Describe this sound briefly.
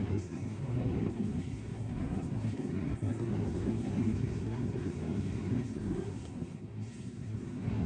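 Freight cars of a mixed manifest train rolling past close by at speed: a loud, steady rumble of steel wheels on rail with clacks over the rail joints.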